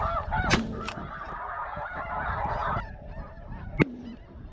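Many snow geese calling at once, thinning out about three seconds in. Shotgun blasts cut through the calling: two close together about a second in, and another about four seconds in.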